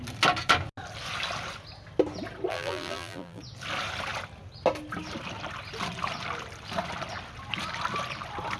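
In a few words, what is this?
water splashing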